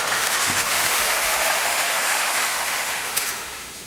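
Audience applauding between comedy sketches, a dense even clatter of clapping that dies away near the end.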